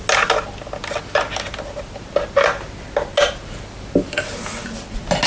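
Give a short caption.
Handling noise from a compressor air hose's metal nozzle adapter being taken off and changed: irregular small clicks and metallic clinks.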